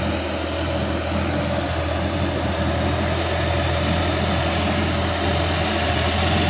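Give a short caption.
Sonalika DI-50 RX diesel tractor engine running steadily under load while its rear rotary tiller churns flooded paddy mud, growing louder as it comes closer.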